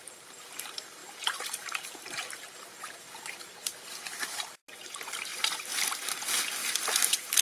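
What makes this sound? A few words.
water splashing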